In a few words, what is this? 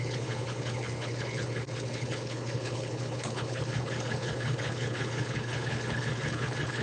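lathe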